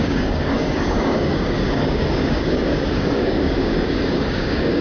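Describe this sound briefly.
Freight train of covered hopper wagons rolling past.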